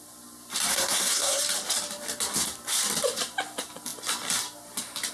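Dog's and pet rat's claws clicking and scrabbling on a hardwood floor as they scamper about, a rapid, irregular patter that starts about half a second in and lasts a few seconds.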